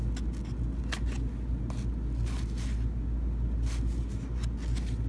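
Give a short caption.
Cardboard trading cards handled and sliding against one another, with irregular short flicks and scrapes over a low steady hum.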